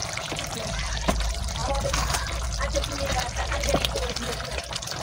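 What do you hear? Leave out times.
Thick chicken stew in an aluminium pot being stirred with a wooden spoon. There are wet, sloshing liquid sounds and scattered small clicks and taps of the spoon against the pot.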